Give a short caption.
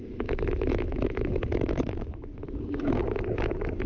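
Mountain bike riding down dirt singletrack: heavy wind rumble on the camera microphone over the tyres running on dirt, with many small clicks and knocks as the bike rattles over rough ground.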